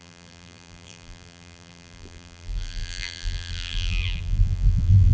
La Higuera, Región de Coquimbo, Chile - Choros town
Choros is a remote town in the north of Chile with desert coast climate. The groundwater and sea breeze makes possible to cultivate oolives, fruits plants and the existence of diverse fauna.
February 2017